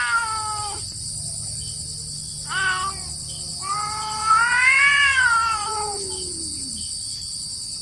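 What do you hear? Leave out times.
Two cats in a standoff yowling at each other: about seven long, wavering caterwauls, each rising and falling in pitch. These are threat calls with no physical fighting.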